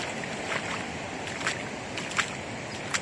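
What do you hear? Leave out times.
Steady rush of the Russian River running high.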